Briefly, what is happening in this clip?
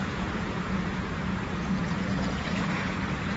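Steady outdoor ambience of wind and sea surf over a steady low rumble.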